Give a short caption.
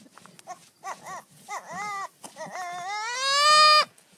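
Young goat bleating: a few short bleats.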